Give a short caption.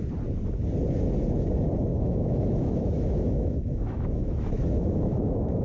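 Wind buffeting a GoPro Hero5 Black's microphone as a skier runs downhill.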